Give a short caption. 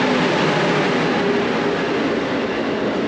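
Amtrak train running on the rails: a steady rushing rumble.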